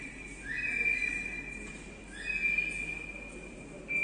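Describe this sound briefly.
Recorded birdsong played through hanging bell-shaped loudspeakers.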